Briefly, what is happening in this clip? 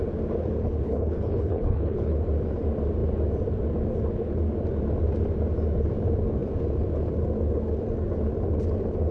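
Steady low rumble of wind buffeting the microphone of a moving camera, with no distinct events.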